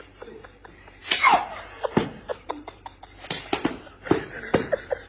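A sandal being swung and snapped quickly by hand, giving a string of sharp slaps and smacks at uneven intervals, mixed with sudden bursts of laughter.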